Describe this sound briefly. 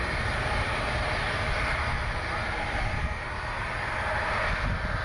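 Jet engines of a Boeing 777 airliner running steadily at idle while it holds short of the runway.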